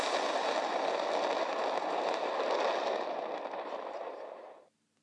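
A fireworks display: a dense, continuous wash of crackling bursts heard from a distance. It thins out over the last couple of seconds and cuts off abruptly about five seconds in.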